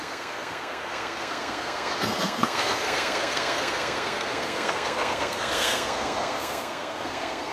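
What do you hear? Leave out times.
Surf breaking on an ocean beach.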